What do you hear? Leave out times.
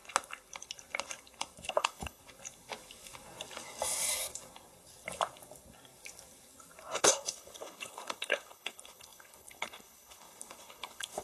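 Close-miked chewing of raw yellow stingray: irregular wet clicks and crunches.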